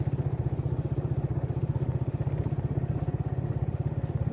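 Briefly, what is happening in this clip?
Motorcycle engine running steadily under the rider while cruising at about 30 km/h, heard from the handlebars.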